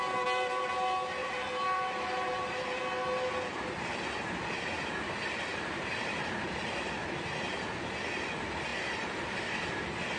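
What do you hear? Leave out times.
Loaded coal hopper wagons of a fast freight train rushing past, their wheels clattering over the rail joints in a steady, even rhythm.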